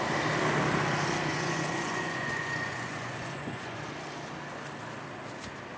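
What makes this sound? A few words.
motorcycle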